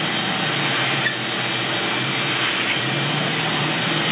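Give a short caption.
Shop vacuum running steadily, drawing through a Dust Deputy cyclone separator.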